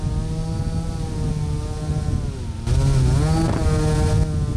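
Electric brushless motor and propeller of an RC plane whining in flight. Its pitch sags a little past the middle as the throttle eases, then comes back up, wavering, under a rush of wind noise for about a second and a half.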